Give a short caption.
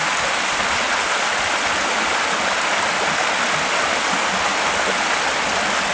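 Waterfalls pouring over sandstone, a steady rush of falling water heard close to the microphone.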